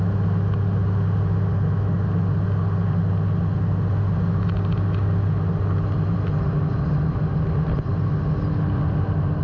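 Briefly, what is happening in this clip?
Weight-shift microlight trike's engine and propeller running steadily in flight, a loud continuous drone heard from the open cockpit.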